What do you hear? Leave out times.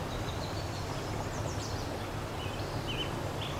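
Steady low rush of a fast, high river flowing.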